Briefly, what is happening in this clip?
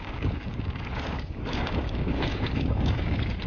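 Wind buffeting the camera's microphone as a downhill mountain bike rolls over gravel and dirt trail, with tyres crunching and many short knocks and rattles from the bike on the rough ground. It grows louder as the bike picks up speed.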